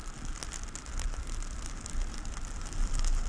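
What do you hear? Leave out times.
Crackling, rain-like hiss from a body-worn action camera as its wearer slides over snow.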